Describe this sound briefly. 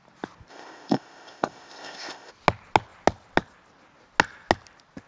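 Gransfors Bruks Small Forest Axe splitting kindling held upright on a rock: a dozen or so sharp wooden chops at an uneven pace.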